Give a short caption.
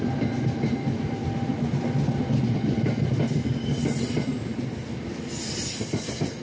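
NJ Transit ALP-46A electric locomotive and its bilevel coaches rolling past at close range.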